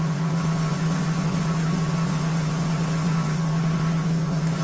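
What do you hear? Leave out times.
Wood-Mizer LT40 bandsaw mill's Honda gas engine running steadily.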